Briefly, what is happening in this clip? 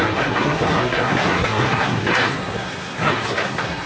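Steam locomotive hauling a train of coaches past at close range, its exhaust beats and escaping steam mixed with the rolling of the wheels.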